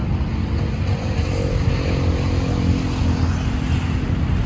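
Steady low rumble of motor traffic, with a faint engine hum that swells and fades through the middle.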